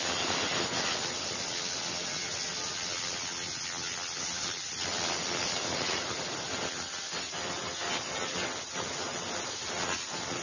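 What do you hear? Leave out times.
Handheld 300W pulsed fiber laser cleaner running steadily, a continuous high hiss with fast fine crackling as the beam ablates rust from metal.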